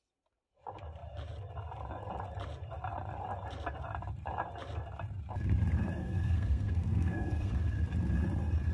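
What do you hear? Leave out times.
Hand-turned stone quern grinding wheat: the upper millstone scraping round on the lower stone in a steady grinding rasp.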